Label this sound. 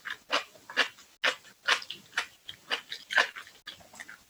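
chewing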